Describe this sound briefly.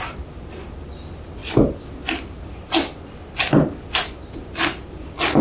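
Gloved hands pressing and patting risen bread dough flat on a floured silicone mat after its first rise.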